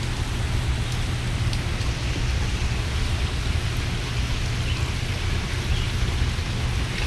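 Steady rain falling: an even hiss with a few separate drops ticking.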